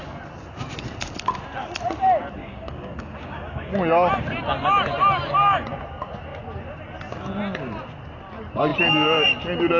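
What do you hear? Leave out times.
Shouts and calls from players and spectators at an outdoor soccer game, coming in short bursts.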